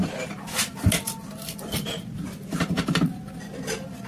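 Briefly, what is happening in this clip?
Irregular clicks, knocks and scrapes of rusted rifle parts and hand tools on a workbench as a corroded M48 Mauser rifle is taken apart.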